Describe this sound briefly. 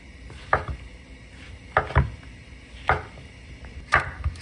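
Chef's knife chopping vegetables on a wooden cutting board: mushrooms, chili peppers and wild chives.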